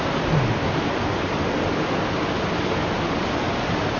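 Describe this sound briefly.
Water rushing steadily through a narrow rock gorge, a stream cascading over small falls, as one even roar with no breaks.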